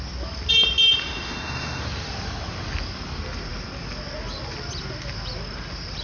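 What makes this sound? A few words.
vehicle horn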